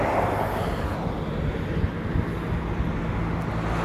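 Roadside traffic noise: a steady low engine hum under the rush of a passing vehicle, loudest in about the first second.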